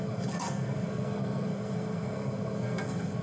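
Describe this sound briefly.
Long cooking chopsticks clinking now and then against a ceramic bowl, a wire-mesh strainer and a metal pot.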